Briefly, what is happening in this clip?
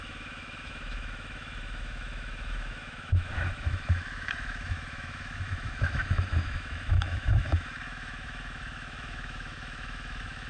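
Dirt bike engine running under a helmet camera while riding a rough forest trail.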